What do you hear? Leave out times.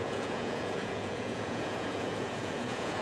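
Steel-wheeled coal hopper cars of a long freight train rolling past close by: a steady, loud rumble with wheel clatter over the rails.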